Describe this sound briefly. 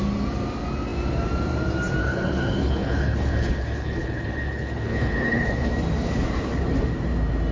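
MAN Lion's City NL253 Hybrid city bus heard from inside while driving.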